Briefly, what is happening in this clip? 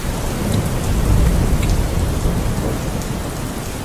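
Steady rain with rolling rumbles of thunder.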